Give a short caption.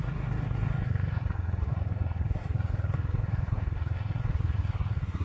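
Motorcycle engine running at low speed as the bike rolls slowly on a dirt track.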